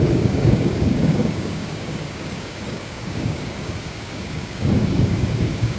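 Thunder over steady rain. A loud clap breaks out at the start and rumbles on for a couple of seconds before fading, then a second rumble swells up near the end.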